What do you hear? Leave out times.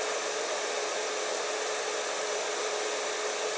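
Steady white noise for soothing a crying baby: an even, unbroken hiss with a thin steady hum running through it.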